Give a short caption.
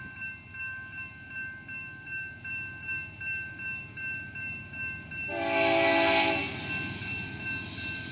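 Union Pacific freight train locomotive air horn sounding a chord for grade crossing.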